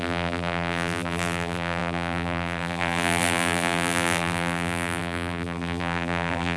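Steady wind noise buffeting the phone's microphone, rising briefly about three seconds in.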